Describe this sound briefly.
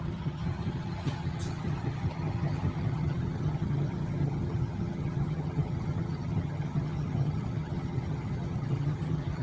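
Homemade magnet engine rig running: a small 12-volt electric motor spins its crankshaft, flywheels and magnets with a steady low mechanical hum. A few sharp clicks sound over it.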